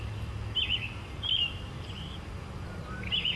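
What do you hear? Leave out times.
Small birds chirping.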